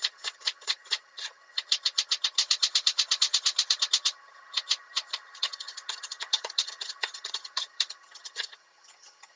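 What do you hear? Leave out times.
Kitchen knife chopping an onion finely on a mango-wood cutting board: a few separate cuts.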